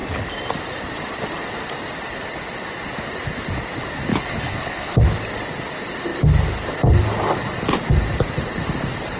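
Crickets chirping steadily: a continuous high trill with a faster pulsing buzz above it. A handful of short, dull thumps break in around the middle.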